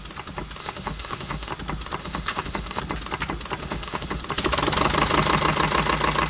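Model twin-cylinder overcrank engine running on compressed air, a fast, even clatter of exhaust beats that speeds up and grows louder as more air is fed to it, with a marked step up about two-thirds of the way through as it reaches the speed where its Watt governor starts to act.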